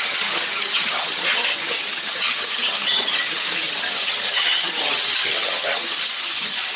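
Wagyu steaks and vegetables sizzling steadily on a hot steel teppanyaki griddle, with short clicks and scrapes of metal spatulas turning the beef.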